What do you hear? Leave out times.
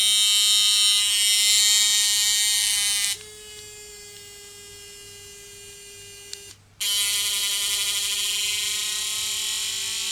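Ladybug bristlebot's tiny vibration motor buzzing as the robot scuttles across a tile floor.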